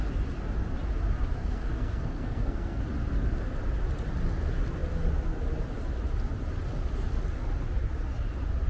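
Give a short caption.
Steady traffic on a busy city road: engines and tyres making a continuous low rumble.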